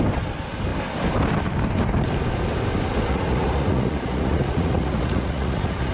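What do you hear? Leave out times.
Loud, steady rush of a hovering helicopter's rotor downwash blasting the microphone, with the helicopter's engine and rotor noise mixed in.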